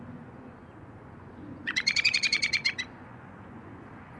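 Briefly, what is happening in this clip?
American robin calling.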